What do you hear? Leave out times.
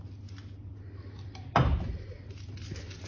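Dog gnawing a chew bone, many small clicks and crunches over a low steady hum.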